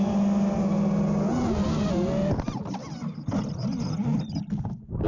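FPV quadcopter's BrotherHobby 2207.5 2400 kV motors whining steadily, then swinging up and down in pitch, heard from the onboard GoPro. From about two and a half seconds in, the sound turns ragged as the props hit apple tree branches, then it fades, with a few sharp knocks as the quad crashes into the grass, and cuts off just before the end.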